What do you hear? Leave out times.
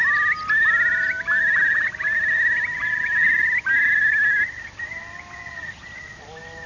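A low rumbling noise.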